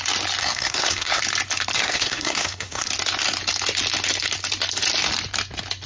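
Plastic wrapper of a 25-card Donruss soccer cello pack crinkling and tearing as hands pull it open, with many small crackles throughout.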